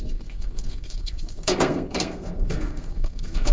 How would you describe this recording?
sows reared outdoors on an industrial scale in bare sandy soil continually, audibly chewing on stones which they drop and play with in their empty metal troughs; abnormal behaviour expressing frustration with nothing to forage, a way of managing stress and coping with a poor diet.